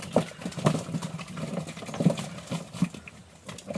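Irregular wet squelches and slaps of bare feet and hands working in soft mud, a handful of short sounds at uneven intervals, with a quieter stretch near the end.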